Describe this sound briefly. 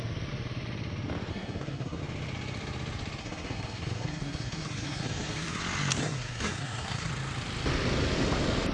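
Off-road motorcycle engine running as the bike rides a dirt trail, heard close from the rider's helmet camera.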